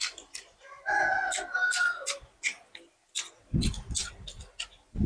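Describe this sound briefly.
Close-up eating sounds.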